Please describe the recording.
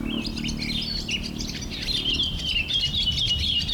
Soundscapes > Urban
250427-15h41 Gergueil Ambience
Subject : Afternoon Ambience of Gergueil Date YMD : 2025 04 27 15h41 Location : Gergueil France. Hardware : Zoom H5 stock XY capsule. Weather : Processing : Trimmed and Normalized in Audacity.
April, Gergueil, Outdoor, Rural, Village